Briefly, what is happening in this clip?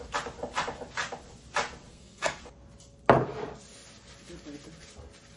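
Kitchen utensils knocking and tapping.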